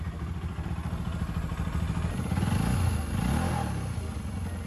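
Bajaj Pulsar NS200's single-cylinder engine idling steadily, revved up and back down twice about halfway through, then settling back to idle.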